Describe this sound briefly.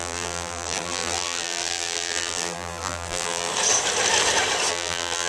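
Scale RC rock crawler (Axial SCX10) running, its electric motor and geared drivetrain whirring as it crawls over rock and dirt.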